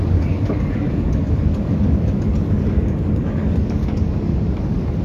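Escalator machinery running: a steady low rumble with a faint hum.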